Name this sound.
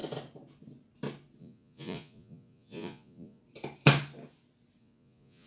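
scissors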